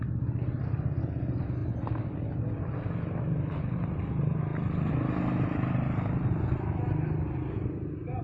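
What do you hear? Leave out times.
Road traffic running steadily.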